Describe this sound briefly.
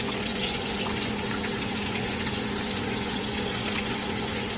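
Striped bass fillets frying in foaming butter in a cast-iron skillet: a steady crackling sizzle.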